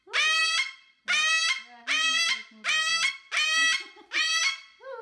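Moluccan cockatoo screaming: a loud, harsh call repeated about eight times, roughly one every three quarters of a second.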